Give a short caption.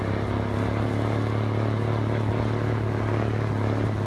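Heavy military semi truck's diesel engine pulling steadily under load, a deep constant drone, mixed with the rough clatter of a manure spreader running and throwing manure.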